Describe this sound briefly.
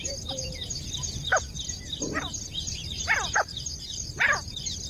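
Grey francolin (teetar) calling. A few sharp single calls come first.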